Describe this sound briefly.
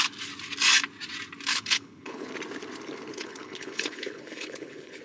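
Water poured into an instant noodle cup, a steady splashing stream.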